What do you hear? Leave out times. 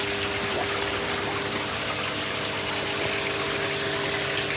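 Koi pond waterfall trickling and splashing steadily, with a low steady hum underneath.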